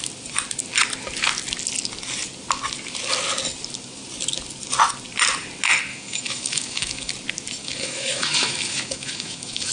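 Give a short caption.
Single-bevel honesuki knife cutting a chicken breast off the carcass: a string of faint crunchy clicks and snicks as the blade works along bone and cartilage.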